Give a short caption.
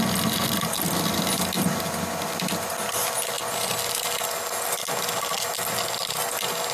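Small Phillips screwdriver and tiny screws clicking, tapping and rattling against a laptop's plastic bottom case as the case screws are backed out and set down, in a fast, irregular run of sharp clicks.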